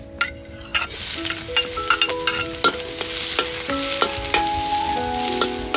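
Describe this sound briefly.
Raw pork ribs with onion and garlic sizzling in a hot steel wok as a metal spatula stirs them, clicking and scraping against the pan.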